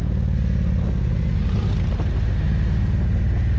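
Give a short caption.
Harley-Davidson Road Glide's V-twin engine running while riding down a mountain road, its pitch shifting up and down a few times as the throttle changes, with wind rushing over the microphone.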